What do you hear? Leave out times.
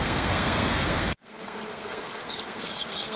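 Rushing water of a large waterfall, loud and steady.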